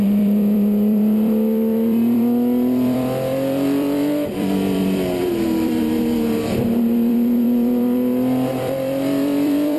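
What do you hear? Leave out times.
BMW M1 Procar's M88/1 straight-six racing engine, heard loud from inside the cockpit at full race pace.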